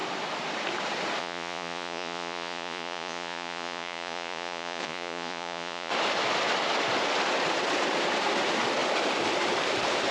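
Running water of a stream: a steady rush that gradually grows louder and eases off slightly near the end.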